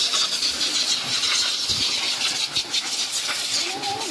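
Pet grooming dryer blowing air through its hose onto a wet puppy's fur: a steady hiss of rushing air.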